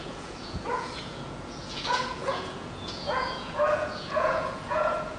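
A dog barking in a series of short yips, several in a row, over faint background hiss.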